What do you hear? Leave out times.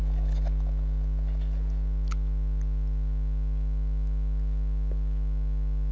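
Steady low electrical hum, a mains hum with its overtones picked up by the recording's microphone, unchanging throughout.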